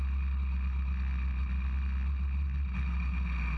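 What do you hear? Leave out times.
190cc pit bike's single-cylinder four-stroke engine running, heard from the bike itself. Its note rises and falls a few times as it slows from the track into the paddock.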